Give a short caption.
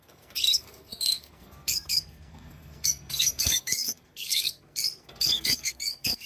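Rosy-faced lovebirds chirping: fast runs of short, sharp, high-pitched chirps and squawks, broken by a few brief pauses.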